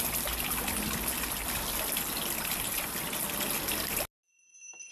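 Groundwater running from a stone spout and splashing steadily into a stone basin below, cut off abruptly about four seconds in.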